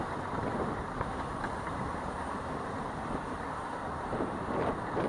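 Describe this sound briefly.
City street traffic noise, a steady wash of passing vehicles, with a few brief clicks or knocks.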